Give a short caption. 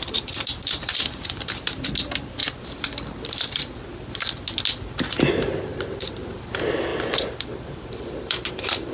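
Steel parts of a Ruger Mark IV Target .22 pistol clicking and clacking at irregular intervals as the pistol is reassembled.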